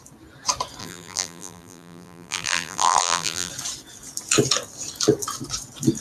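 A small cardboard cosmetics box and its wrapping being opened by hand: a few light clicks, then crinkling and rustling about two and a half seconds in, with several soft knocks near the end as the blush compact comes out.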